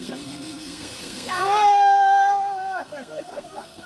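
Beer jetting with a hiss from a shaken bottle as it is sprayed over people, with a long high-pitched scream held for about a second and a half starting near the middle.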